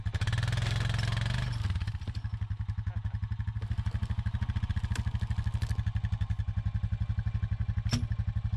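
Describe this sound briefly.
ATV engine running steadily with a fast, even beat.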